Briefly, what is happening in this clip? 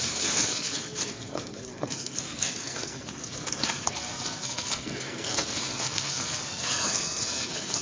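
Clear plastic sheeting crinkling and rustling as it is handled, in irregular surges.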